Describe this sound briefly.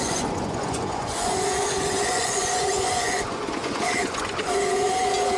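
Miniature ride-on train running along its track, its horn sounding one steady note in several blasts, short and long, for a grade crossing.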